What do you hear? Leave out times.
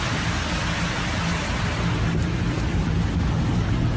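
Heavy rain falling steadily, an even hiss with a low rumble underneath.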